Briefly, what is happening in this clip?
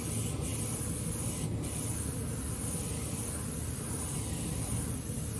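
Steady hiss of a water spray jet washing through a heavily fouled HVAC coil.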